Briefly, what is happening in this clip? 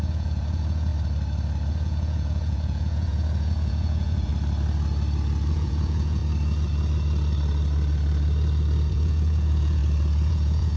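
Honda Valkyrie GL1800C's flat-six engine idling steadily through a short exhaust.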